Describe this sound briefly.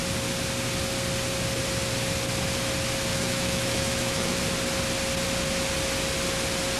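A steady, unchanging pure tone with tape hiss behind it: the line-up reference tone recorded under a TV commercial's slate on videotape.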